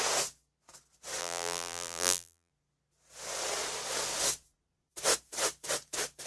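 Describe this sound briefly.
Corn broom sweeping carpet: a few long, slow swishes.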